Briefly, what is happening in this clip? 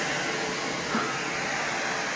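FM static from a Sangean portable radio's speaker: the steady hiss of an empty FM channel with no station received.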